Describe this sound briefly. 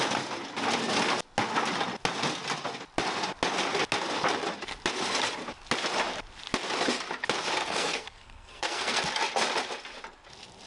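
Sledgehammer repeatedly smashing a scrap microwave oven: a long run of sheet-metal crashes and clanks with parts breaking and rattling.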